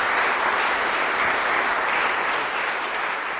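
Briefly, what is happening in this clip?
A near-silent pause.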